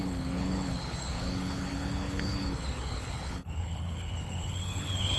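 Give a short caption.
Small electric motors and propellers of foam RC planes whining in flight. The pitch rises and falls with throttle and as the planes pass closer.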